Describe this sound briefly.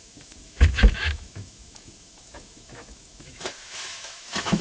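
Scattered knocks and clicks of things being handled.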